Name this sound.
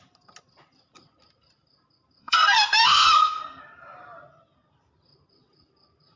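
junglefowl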